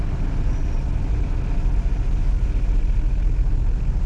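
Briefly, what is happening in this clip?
Chevrolet Tavera on the move, heard from inside the cabin: a steady, heavy low rumble of engine and road noise.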